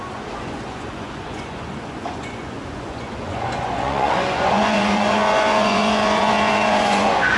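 A motor vehicle's engine passing by: over quiet room tone, a steady engine note swells in about halfway through, holds for a few seconds, then fades near the end.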